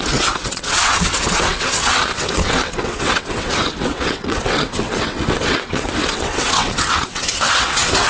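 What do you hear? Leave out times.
Mouthfuls of soft, fluffy frost ice being bitten and chewed into a close lapel microphone: a dense, continuous run of squeaky crunches and crackles.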